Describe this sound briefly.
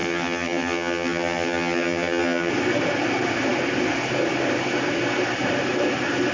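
MakerBot Replicator 2 3D printer running a print: the steady whir of its cooling fans and the hum of the stepper motors moving the extruder head.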